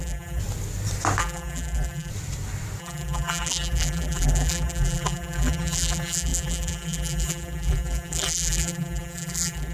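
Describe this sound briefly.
Cardboard and paper packaging being handled: soft rustling and scraping of a phone box's cardboard insert and paper leaflets, broken by a few sharp clicks and taps, over a steady low hum.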